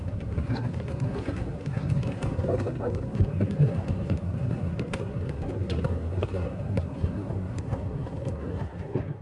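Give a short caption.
O gauge model tank locomotive hauling a rake of mineral wagons along the track, with a low rumble and many small clicks and knocks from the wheels on rail joints and pointwork.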